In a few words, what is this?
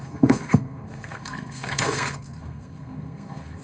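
mug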